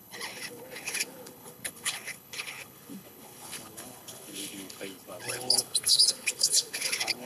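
Newborn macaque crying: a run of wavering, high-pitched wails and whimpers. A burst of sharp crackling, the loudest part, comes between about five and six and a half seconds in.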